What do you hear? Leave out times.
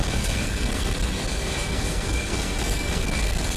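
Empty steel coal hopper cars of a freight train rolling past: a steady, loud low rumble of wheels on the rails, with faint thin high tones running above it.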